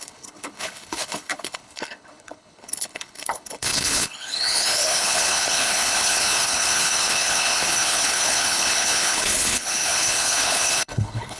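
Light clinks of steel exhaust tube pieces being handled. Then, after a short loud burst of noise, an electric power tool's motor spins up into a steady high whine, runs for about six seconds and cuts off suddenly.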